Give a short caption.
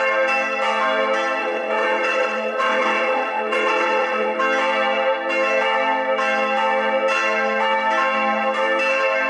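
Church bells of St. Johann Baptist ringing together in a full peal, many notes sounding at once, with strokes overlapping in a steady, unbroken stream.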